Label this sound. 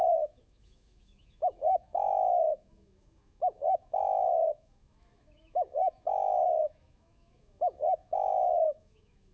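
dove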